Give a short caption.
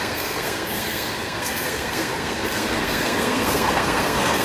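Freight cars rolling past close by: a steady roar of steel wheels on rail with clickety-clack over the rail joints.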